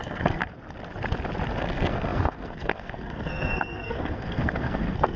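Mountain bike riding fast down a loose, rocky trail: tyres crunching over stones and the bike rattling, with wind buffeting the camera microphone. A short high beep about three seconds in.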